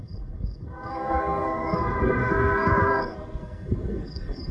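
Diesel locomotive air horn, the Norfolk Southern ES44DC leading the train, sounding one long steady chord that starts about a second in and cuts off about two seconds later. Insects chirp in an even pulse throughout.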